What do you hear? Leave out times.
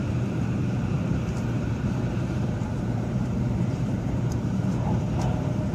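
Cabin noise of a Taiwan High Speed Rail 700T bullet train cruising at speed: a steady low rumble and rush from the running gear and the air.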